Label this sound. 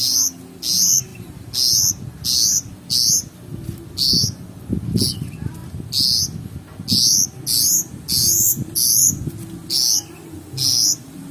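bushchat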